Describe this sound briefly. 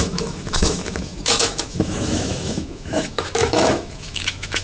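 Metal can of luncheon meat being opened and emptied.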